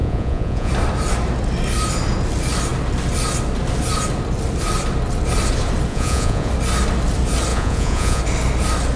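A flat rasp scraping a plaster positive model in quick back-and-forth strokes, about two a second, starting about half a second in. The plaster is being shaved down to reduce the model's circumferences toward the target measurements for a transfemoral ischial containment socket.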